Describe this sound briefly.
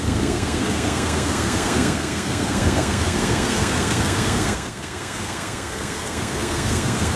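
Torrential rain pouring steadily in a thunderstorm.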